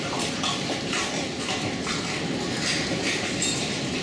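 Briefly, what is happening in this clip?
Summer rain shower falling steadily, with drips tapping irregularly on hard surfaces close by, several in quick succession at times.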